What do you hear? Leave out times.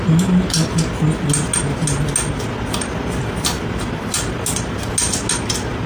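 Scattered metallic clicks and clinks of hand tools, bolts and metal parts as a small gasoline generator engine is taken apart.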